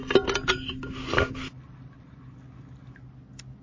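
A run of knocks, clicks and rubbing from objects being handled, over a steady low hum. The knocks stop and part of the hum cuts off about two seconds in, leaving a faint hum with a couple of soft ticks.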